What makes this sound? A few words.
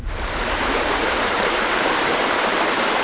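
stream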